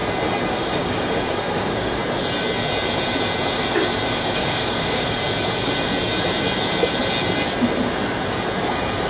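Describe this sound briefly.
Electric nail file (e-file) with a fine bit running steadily on toenail cuticles: a constant whirring hiss.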